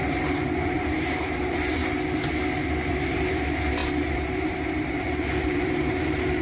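Rice vermicelli, cabbage and carrot frying in a metal wok: a steady sizzle as it is stirred, with an occasional tap of the metal spatula. Under it runs a steady hum.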